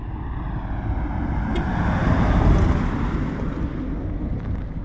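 Motor vehicle engine and road noise, swelling to a peak about halfway through and then easing off.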